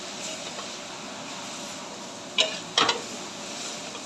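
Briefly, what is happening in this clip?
Stir-frying in a pan.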